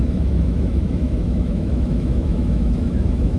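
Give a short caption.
Airliner cabin noise in flight: a steady low rumble of engines and rushing air.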